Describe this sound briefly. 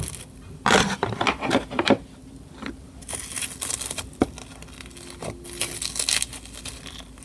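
Hands working slime-making craft materials.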